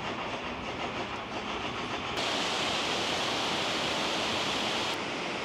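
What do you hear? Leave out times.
Rushing water of a shallow mountain river tumbling over rocks and a small weir in a walled channel, a steady noise.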